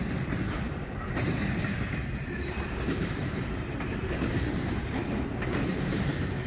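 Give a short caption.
Double-stack intermodal freight train of container well cars rolling past close by: a loud, steady rumble of steel wheels on rail with clickety-clack as the wheels cross rail joints.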